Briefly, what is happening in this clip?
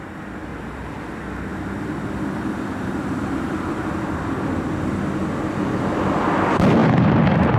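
Firecrackers going off.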